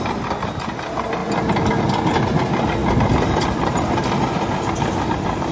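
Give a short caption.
Komatsu D61PX-24 crawler bulldozer's diesel engine working hard as the dozer pushes concrete and brick rubble.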